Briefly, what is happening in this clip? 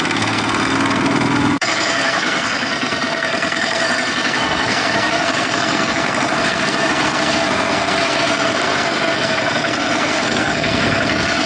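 Single-cylinder diesel engine of a two-wheel walking tractor running while it pulls a loaded trailer.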